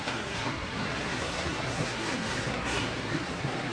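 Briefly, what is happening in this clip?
Freight train of tank wagons and covered steel wagons rolling past behind a DB class 185 electric locomotive. Its wheels rumble steadily, with a clickety-clack over the rail joints and points.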